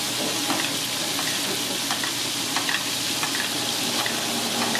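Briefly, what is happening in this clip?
Steaks searing in a hot skillet with butter.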